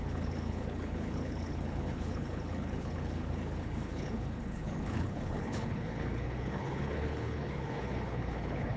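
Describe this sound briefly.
Volvo B10BLE bus's rear-mounted six-cylinder diesel engine running steadily, heard from inside the passenger saloon as a low drone.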